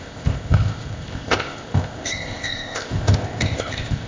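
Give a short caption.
A long badminton rally.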